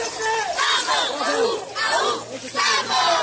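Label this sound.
group shouting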